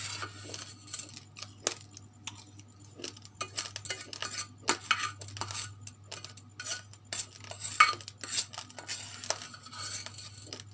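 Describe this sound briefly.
Metal spoon scraping and clinking across a stainless steel plate as it gathers up scattered raw rice grains, in many quick irregular scrapes and clicks.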